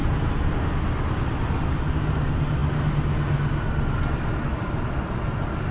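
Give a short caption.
Diesel engine and road noise inside the cab of a heavy recovery truck driving slowly with a tractor unit on a rear lift.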